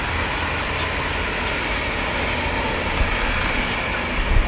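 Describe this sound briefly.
Airbus A350-900 taxiing: a steady low rumble under an airy hiss.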